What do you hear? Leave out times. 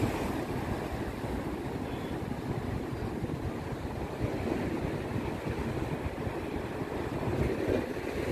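Rough sea surf breaking and washing over concrete breakwater blocks.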